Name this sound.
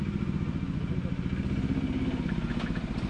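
car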